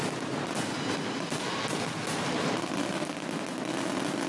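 Fireworks display: a quick, irregular run of sharp bangs and crackles from shells bursting overhead, over a continuous rumble that swells in the second half.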